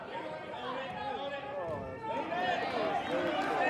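Several spectators and coaches shouting and cheering at once, their voices overlapping, louder from about two seconds in.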